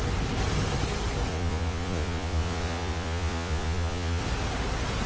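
Wind buffeting the microphone over the rush of a rough sea, heard from aboard a vessel, with a low steady rumble underneath.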